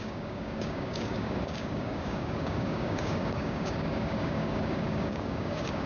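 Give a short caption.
Steady outdoor background noise like distant traffic, with a faint steady hum.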